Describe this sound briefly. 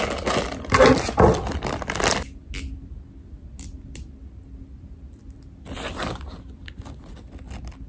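Small clear plastic wrapper being torn open and crinkled by hand.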